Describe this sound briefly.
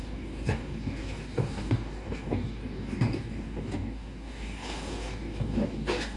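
Garbage truck engine idling with a steady low drone, while rubbish and a plastic wheelie bin are handled at the truck's rear, giving irregular knocks and clatters.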